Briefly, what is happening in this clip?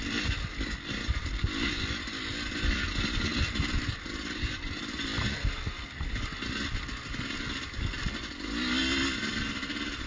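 Yamaha YZ250 two-stroke dirt bike engine, heard from on the bike while riding, revving up and dropping back again and again as the throttle is worked. Frequent short knocks and clatter from the bike over rough ground run through it.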